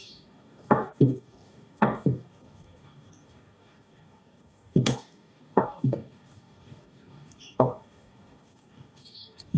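Wooden rolling pin knocking against the board in short, sharp knocks, often two close together, every second or two, as a small round of dough is rolled out and turned.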